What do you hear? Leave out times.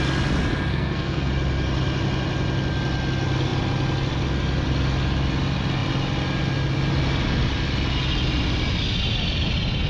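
1999 Mack concrete mixer truck's diesel engine running steadily.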